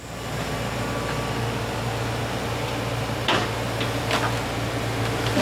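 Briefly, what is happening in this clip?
A heavy machine's diesel engine runs steadily.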